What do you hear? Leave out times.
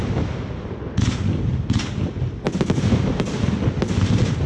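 Fireworks display.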